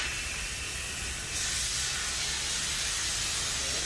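A steady hiss that gets louder about one and a half seconds in.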